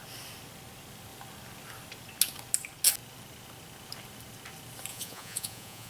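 Lemon wedges being sucked and chewed: short wet mouth smacks and squelches, the three loudest coming close together between about two and two and a half seconds in, then fainter ones around four and a half to five and a half seconds in, over a faint steady hum.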